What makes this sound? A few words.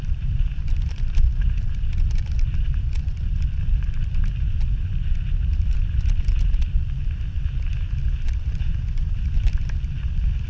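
wind noise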